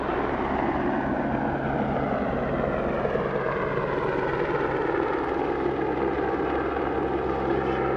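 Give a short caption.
Single-engine Airbus AS350 AStar helicopter flying low overhead, its turbine and rotor running steadily. The sound sweeps in pitch as it passes.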